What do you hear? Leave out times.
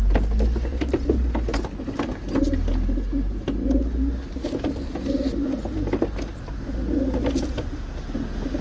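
Racing pigeons cooing over and over, with many short sharp clicks and a low rumble underneath.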